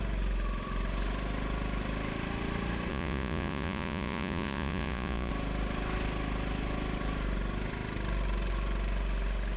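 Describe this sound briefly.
Go-kart engine running hard, heard from on board the kart, its pitch rising and falling several times as the kart accelerates and slows through the corners.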